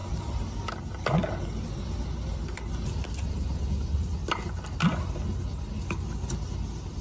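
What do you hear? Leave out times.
Stones dropping one by one into a glass jar of water as a raven raises the water level.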